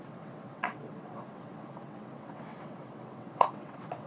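Light clicks and taps from a fountain pen and its cap being lifted out of a presentation box and set down on a table: three short ones, the sharpest near the end.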